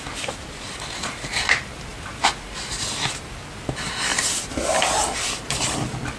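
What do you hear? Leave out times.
Sheet of copy paper being folded in half and pressed flat by hand: faint rustles and light paper taps.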